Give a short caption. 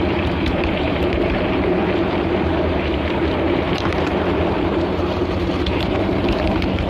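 Miniature garden-railway train running along the track: a steady hum from the running gear, with scattered clicks and rattles from the wheels on the rails.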